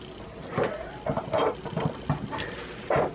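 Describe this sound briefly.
Metal camera cage being handled and fitted around a DSLR body: scattered light clicks and taps of metal parts against the camera.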